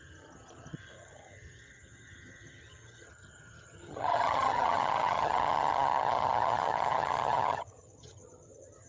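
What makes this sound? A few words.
kite hummer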